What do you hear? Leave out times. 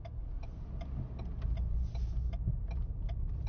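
Steady low rumble of a moving car, with scattered light clicks and rattles.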